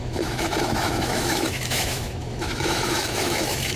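Rustling and scraping as a handbag and its packaging are handled, in two stretches: one starting about half a second in, the other near the end.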